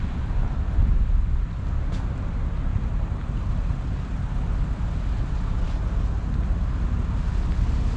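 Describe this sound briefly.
City street traffic on rain-wet roads, a steady wash of passing cars, with low wind rumble on the microphone.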